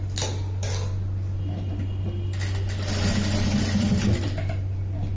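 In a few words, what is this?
sewing machine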